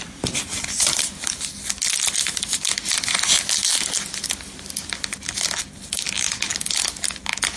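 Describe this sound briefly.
Foil trading-card pack wrapper being torn open and crinkled by hand.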